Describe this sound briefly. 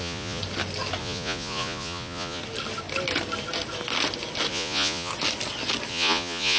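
A goat chewing fish.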